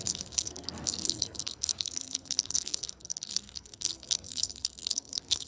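Fingers rubbing and combing through long hair over the scalp: a continuous crackly rustle of hair made up of many fine, quick clicks.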